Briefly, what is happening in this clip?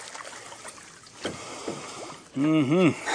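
Water splashing and sloshing at the side of the boat as a big catfish is netted in a landing net.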